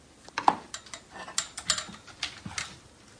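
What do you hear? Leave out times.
Scattered light taps, clicks and rustles from movement on and around a carpeted cat tower.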